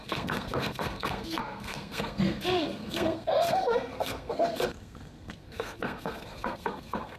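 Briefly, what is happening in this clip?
Chef's knife chopping red capsicum and snow peas on a wooden chopping board: quick runs of sharp knife strikes on the board.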